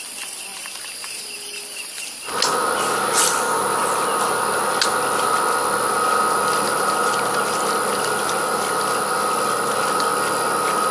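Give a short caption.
Outdoor insect chirring with a few sharp clicks.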